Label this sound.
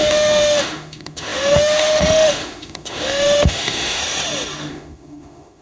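electric winch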